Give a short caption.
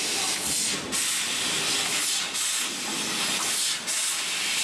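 MYT fiber laser cutting machine cutting sheet metal: a steady, loud hiss of assist gas jetting from the cutting head, broken by many brief dips as the head pauses and moves between cuts.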